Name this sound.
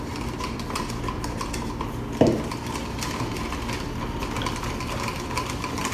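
stirring spoon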